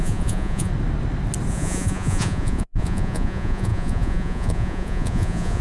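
Steady low hum of room noise with scattered light clicks and short scratches from a stylus writing on a tablet screen. The sound cuts out completely for a moment about three seconds in.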